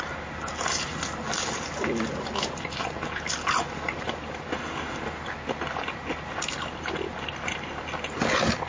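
A person chewing a mouthful of cheese-gratin pizza with a crisp baked crust: soft, irregular crunching and mouth sounds, with a sharper click near the end.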